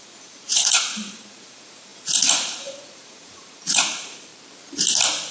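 Computer mouse buttons clicking in four quick double-clicks, each a tight cluster of sharp ticks, spaced about a second or so apart.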